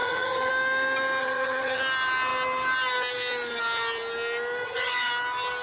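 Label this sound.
power tool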